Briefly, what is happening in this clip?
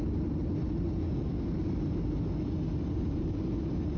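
Steady cabin noise of a Boeing 757-200 descending on final approach with flaps extended: a constant low rumble of engines and airflow, with a few faint clicks.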